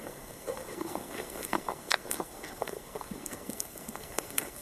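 A horse moving close by: faint, scattered crunches and clicks, a cluster of them about two seconds in and one sharper click near the end.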